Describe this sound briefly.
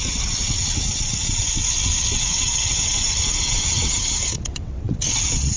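Fishing reel whirring steadily as line is worked against a hooked fish.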